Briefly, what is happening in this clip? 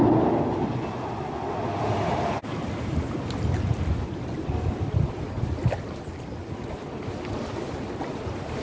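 Steady rush of a fast-flowing river with wind on the microphone.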